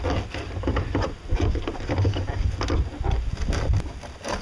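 Tin snips cutting through the fiberglass skin of a boat pontoon to open a hatch hole: a string of irregular crunching snips, with a louder snap near the end.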